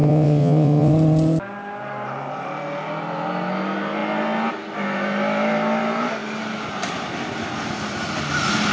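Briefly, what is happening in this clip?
Lada VFTS rally car's four-cylinder engine revving hard through the gears at racing speed, its pitch climbing and dropping back with each shift. It comes as three separate passes.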